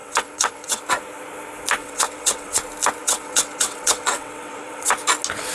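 Small kitchen knife slicing a green onion on a wooden cutting board: quick knocks of the blade through the onion onto the board, about three to four a second, in short runs with brief pauses.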